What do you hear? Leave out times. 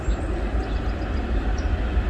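Freight train rolling past.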